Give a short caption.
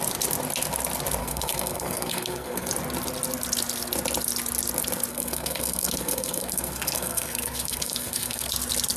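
Whirlpool WLA8444 belt-drive top-load washer filling, with water pouring into the tub.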